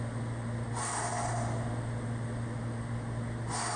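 A man's breathing during sit-ups: two forceful exhales, each about half a second long and nearly three seconds apart, the breath of effort with each rep. A low steady hum runs underneath.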